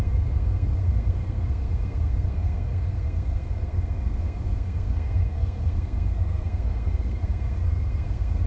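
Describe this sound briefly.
Steady low rumble of a car's road and engine noise heard inside the moving car's cabin, driving on rain-soaked roads.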